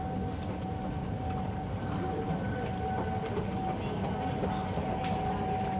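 Metro station escalator running: a loud, steady mechanical rumble with one constant high hum.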